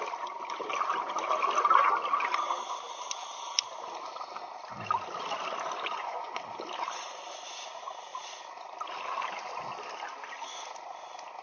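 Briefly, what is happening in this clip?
Scuba regulator breathing heard underwater.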